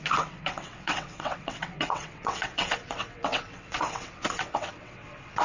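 A spoon scraping tomato paste out of a plastic tub into a bowl, knocking and scraping against the tub: a run of sharp clicks about two or three a second, with a short pause near the end.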